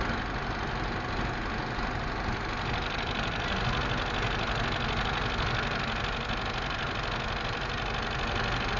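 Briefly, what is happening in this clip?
Film projector running steadily in the projection booth, an even mechanical noise.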